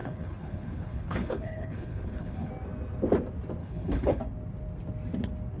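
JR West 321 series electric train running, heard from inside: a steady low rumble with a faint steady tone, and four sharp knocks a second or two apart, the loudest near the end.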